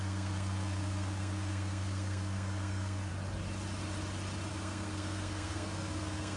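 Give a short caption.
Tractor engine running steadily under way, heard from inside the cab as a low, even hum.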